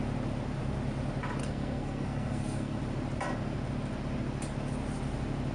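A few short metallic clinks of parts and tools being handled, about four in all, the loudest about halfway through, over a steady low mechanical hum.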